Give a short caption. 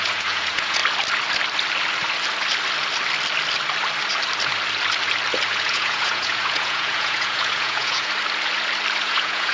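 River water flowing over rocks.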